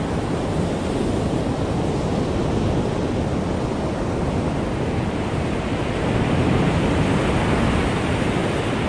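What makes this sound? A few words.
ocean surf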